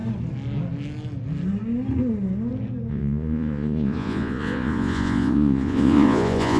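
Off-road race vehicles' engines revving hard through dirt turns, the pitch rising and falling again and again. Near the end a vehicle passes close and loud, its pitch sweeping up then down.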